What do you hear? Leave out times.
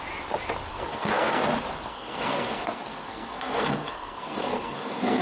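Handling noise as a wheelbarrow and a cement sack are moved beside a sand pile: a few short bursts of scraping and rustling among scattered light knocks.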